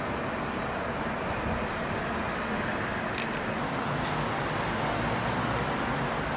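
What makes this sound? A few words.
traffic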